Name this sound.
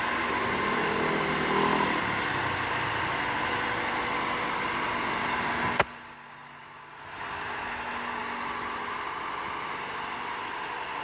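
travel lift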